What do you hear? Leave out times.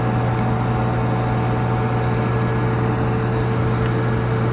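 A KTX high-speed train's onboard electrical equipment humming steadily while powered up at the platform, a constant drone with several fixed tones.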